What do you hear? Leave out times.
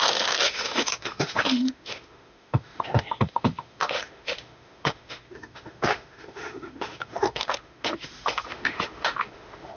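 Paper and craft supplies handled on a tabletop.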